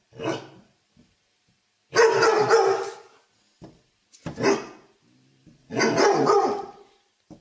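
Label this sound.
dog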